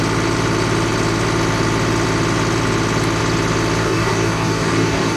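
John Deere CRDI tractor's common-rail diesel engine idling steadily. It runs with no warning siren, its faulty diesel temperature-and-pressure sensor freshly replaced.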